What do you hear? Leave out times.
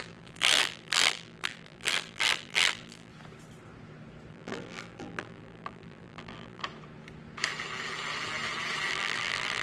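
A series of sharp clacks and clicks from tools and parts being handled.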